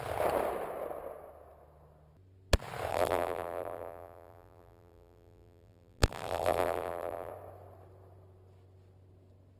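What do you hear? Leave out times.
Five shots from a Robinson Armament XCR-M semi-automatic rifle, each trailed by a long echo.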